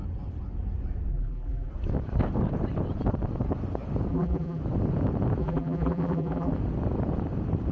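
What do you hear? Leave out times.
Heavy wind buffeting on the microphone through the open window of a moving truck, mixed with road and engine noise.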